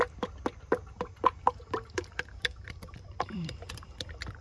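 Motor oil glugging out of a plastic 5-quart jug into a funnel: a quick, irregular run of gulping pops, several a second, as air bubbles back into the jug.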